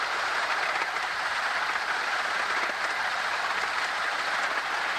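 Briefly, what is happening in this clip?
RH&DR No.5 Hercules, a 15-inch gauge 4-8-2 steam locomotive, running steadily at speed on the line; a continuous, even running sound of the engine and train on the track.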